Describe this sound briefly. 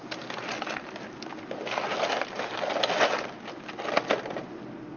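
Crushed ice poured from a plastic bag into a plastic tub, crunching and clinking in repeated surges with sharp clicks.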